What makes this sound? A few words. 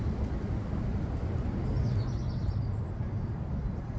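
bird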